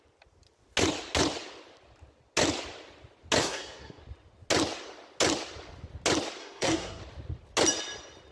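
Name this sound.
gunshot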